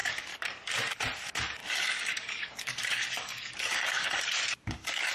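Crumpled paper receipts being handled, unfolded and flattened, crinkling and rustling. Sharp separate crackles at first, then denser rustling from about one and a half seconds in, with a brief pause near the end.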